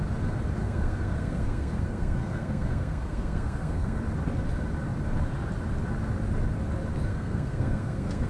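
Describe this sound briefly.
Steady low rumble of city street noise with a faint steady high hum above it.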